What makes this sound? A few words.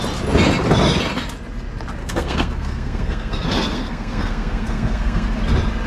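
garbage truck compactor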